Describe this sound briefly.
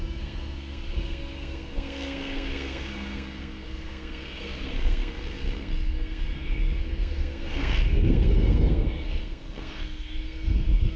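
GAUI X7 radio-controlled helicopter flying overhead: the steady whine of its rotors and motor.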